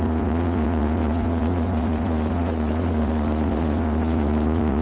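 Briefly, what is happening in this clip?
Citabria's piston engine and propeller opening up suddenly to high power for the takeoff roll, a loud steady drone heard from inside the cockpit.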